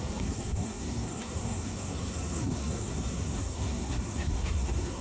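Steady, faint, high-pitched insect chirring over a low background rumble; a little over five seconds in it gives way to a short burst of hiss.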